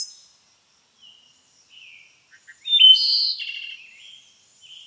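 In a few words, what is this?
bird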